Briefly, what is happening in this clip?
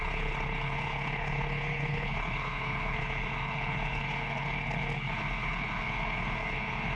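2015 BMW S1000RR's inline-four engine at full throttle, its pitch climbing steadily.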